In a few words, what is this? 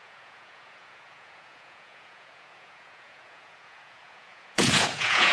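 rifle shot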